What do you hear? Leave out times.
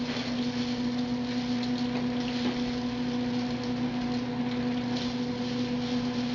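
Two goose breasts sizzling in a hot cast-iron pan of butter and oil, over the steady hum of a kitchen range-hood vent fan.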